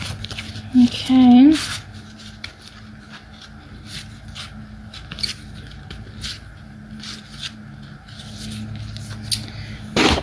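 A tarot deck being handled and shuffled, giving scattered soft card clicks and rustles over a steady low hum. A short hummed voice sound comes about a second in.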